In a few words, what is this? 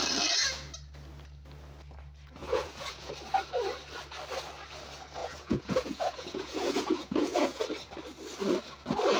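balloon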